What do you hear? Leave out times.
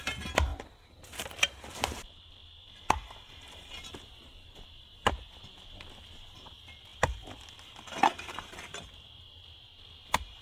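Hand hoes chopping into a hard, dry clay bank.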